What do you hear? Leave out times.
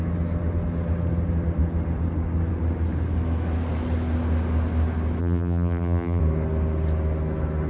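An engine running steadily: a low hum with a few higher tones above it that shift a little in pitch.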